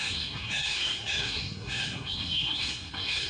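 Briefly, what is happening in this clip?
Birds chirping and calling: many short, repeated high notes.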